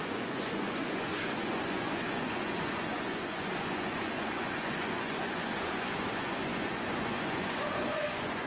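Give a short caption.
Freight cars rolling past at close range: a steady rumble of steel wheels on rail with repeated clicking over the rail joints.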